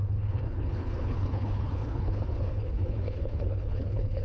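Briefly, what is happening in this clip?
Steady low rumble of wind and road noise picked up by a camera mounted on a bicycle riding along a freeway shoulder, with scattered short clicks and rattles from the bike.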